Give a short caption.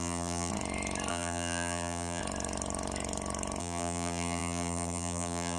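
Small bare oval speaker driver playing sustained deep bass notes at large cone excursion, buzzing with distortion.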